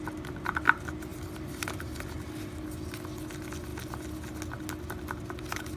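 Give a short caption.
Wooden craft stick stirring two-part epoxy in a small plastic cup, clicking and scraping against the cup's sides in quick irregular runs.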